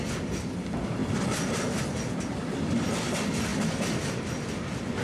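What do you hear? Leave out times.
Loaded intermodal freight wagons rolling past close by, a steady rumble of wheels on rails with the wheelsets clicking over the rail joints at a regular beat.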